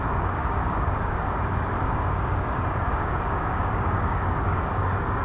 I decided to capture the natural sound of a morning in Amherstburg. I chose to record in the middle of a field to eliminate artificial sound from people.